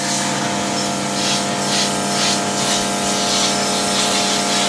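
A machine running steadily: a motor hum with a hiss that swells and fades about twice a second.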